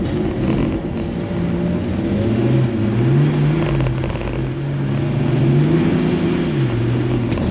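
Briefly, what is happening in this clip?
BMW 330d three-litre straight-six turbodiesel heard from inside the cabin, revving up and falling back again and again under hard driving, over a steady drone.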